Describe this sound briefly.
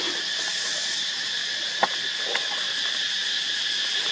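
Steady, dense chorus of insects buzzing at a high pitch, with a few short sharp crackles.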